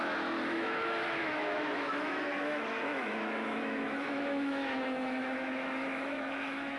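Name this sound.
race car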